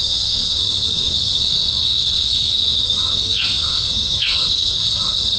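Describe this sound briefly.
Steady high-pitched insect drone, with birds calling over it.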